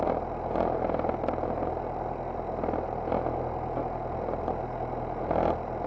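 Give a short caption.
Universal DT445 tractor's diesel engine running steadily under load while pulling a disc harrow through the soil, with sharp knocks now and then.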